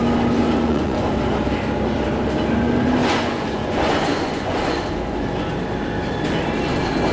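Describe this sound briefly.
Inside an Orion VII Next Generation hybrid-electric transit bus on the move: a steady whine and rumble from the drive and road.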